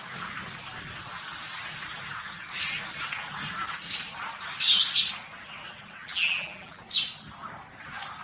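Short, high-pitched squeals from a baby long-tailed macaque, repeated about once a second from about a second in, many sliding down in pitch.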